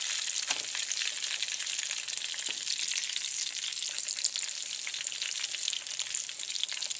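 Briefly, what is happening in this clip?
Anaheim peppers frying in olive oil with garlic in a pan, giving a steady sizzle. Occasional sharp clicks come from a metal spoon against the pan.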